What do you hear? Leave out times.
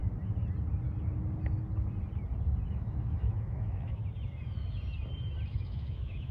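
Low wind rumble on the microphone throughout.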